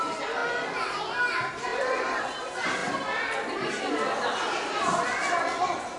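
Many young children's voices chattering and calling over one another in a large hall, with adult voices mixed in.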